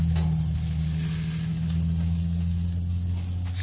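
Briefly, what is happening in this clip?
Jerk chicken sizzling on a gas grill, a hiss over a steady low hum, with a few short clicks as a piece is lifted with a utensil.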